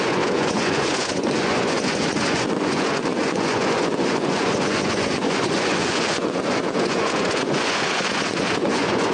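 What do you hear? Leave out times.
Professional fireworks display: a dense, continuous barrage of aerial shell bursts and crackling stars, many bangs overlapping.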